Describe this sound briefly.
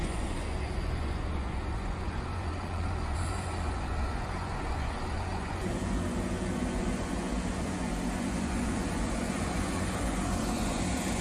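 A Class 377 Electrostar electric unit pulls away.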